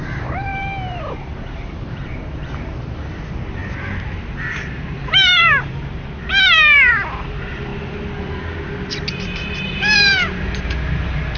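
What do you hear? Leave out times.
A young kitten meowing repeatedly.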